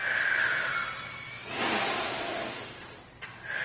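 A woman breathing hard in and out, three audible breaths, as she catches her breath while holding downward dog after a cardio interval.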